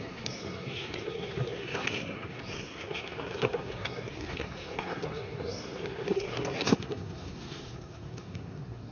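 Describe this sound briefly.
Outdoor forest ambience.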